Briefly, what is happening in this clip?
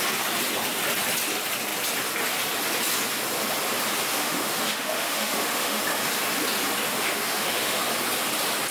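Hot spring water running steadily into a wooden onsen bath, an even, unbroken rush of flowing water.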